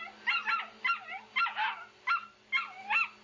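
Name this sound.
dog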